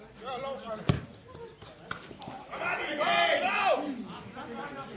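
A football kicked hard, one sharp thump about a second in, followed by voices calling out across the pitch.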